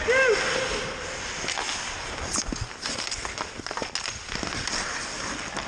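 A short one-syllable shout just after the start, then, from about two seconds in, a run of sharp clacks and scrapes of hockey sticks and skates on the ice.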